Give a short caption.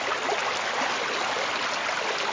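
Steady sound of running water, like a small stream.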